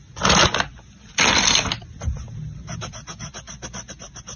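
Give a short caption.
Pencil scratching on lined notebook paper while a dog is drawn.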